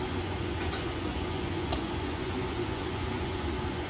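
Saba bananas sizzling steadily in hot oil in a nonstick frying pan, now fully cooked. A couple of light clicks of metal tongs against the pan come about one and two seconds in.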